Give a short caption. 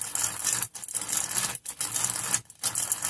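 A restored Stanley hand-cranked drill boring into OSB board: after a quiet start, the bit rasps and crunches through the wood chips in rapid bursts, with two short pauses.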